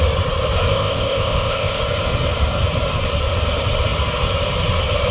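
Honeybees buzzing steadily in a mass from a colony disturbed while its wall hive is cut open for honeycomb, with a few faint ticks.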